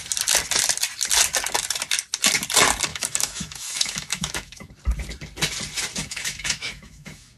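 Foil wrapper of an Upper Deck Series One hockey card pack being torn open and crinkled as the cards are pulled out. The crackling dies down about seven seconds in, leaving a few faint ticks near the end.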